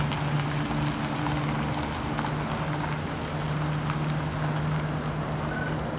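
Fire engine's diesel engine idling: a steady low hum with a light clatter and a few scattered clicks.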